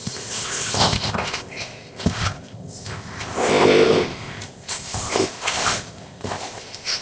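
Handling noise: irregular rustling and soft knocks as the phone is moved down to the floor and a hand shifts fabric bags, with the loudest rustle about halfway through.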